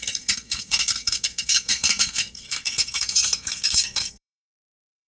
Sound effects > Objects / House appliances
sword or knife binding pushing and rattling noise sound 07142025
recordings of swords or knives binding, pushing and rattling sounds I use 2 cleaver knifes and then shake them while holding the handle to create the rattle sound. can be used for characters are in a sword lock.
rattle, metal, combat, battle, TMNT, medieval, blade, samurai, ninjutsu, melee, kung-fu, pushing, martialarts, sword, binding, attack, metallic, weapon, swords